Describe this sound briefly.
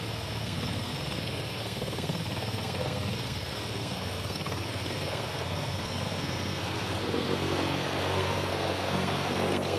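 Mil Mi-26 heavy-lift helicopter flying, its eight-bladed main rotor and twin turboshaft engines making a steady deep drone.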